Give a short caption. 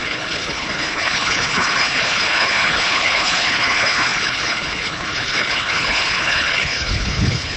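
Boeing 767-200ER's twin jet engines running at takeoff thrust through the takeoff roll and lift-off, a steady jet noise heard from behind as the airliner moves away.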